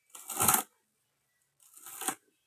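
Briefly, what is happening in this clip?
Fresh taro (colocasia) leaves being torn and stripped of their stringy fibres by hand.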